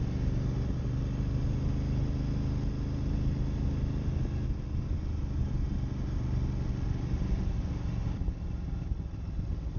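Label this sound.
motorcycle engine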